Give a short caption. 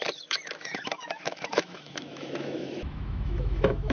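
The plastic air filter housing lid of a BMW E39 520d being pressed and fitted into place: a quick run of plastic clicks, knocks and squeaks.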